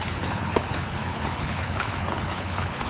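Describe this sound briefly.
Steady rain falling on a wooden deck and outdoor furniture: an even hiss with a few sharp drip ticks.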